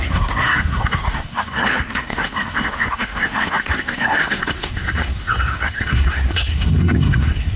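Backyard poultry calling: scattered short squawks and honking calls from a mixed flock of chickens, ducks and guineafowl, with a louder low rumble about seven seconds in.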